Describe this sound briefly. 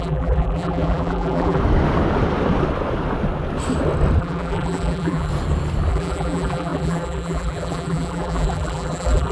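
Small waves lapping and washing over shoreline rocks, with wind buffeting the microphone.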